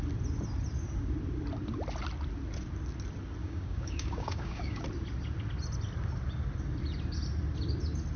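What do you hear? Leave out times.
Wind buffeting the microphone in a steady low rumble, with a few faint clicks and short, high bird chirps now and then.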